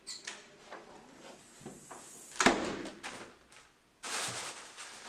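Door and handling sounds in a hallway: light clicks and knocks, then a door thudding shut about two and a half seconds in. Near the end a steady rushing noise starts suddenly.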